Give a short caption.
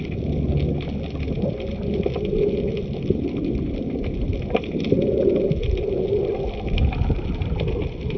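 Muffled water sloshing and gurgling around a snorkeler's camera, partly underwater.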